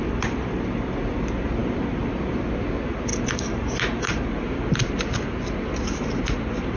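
Small sharp plastic clicks as a replacement MacBook Pro speaker module and its cable connector are pressed into place by hand, about seven in all, the loudest two close together about three and a half seconds in.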